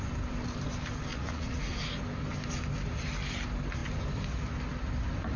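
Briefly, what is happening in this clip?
A sheet of paper rustling and crinkling as it is folded and creased by hand.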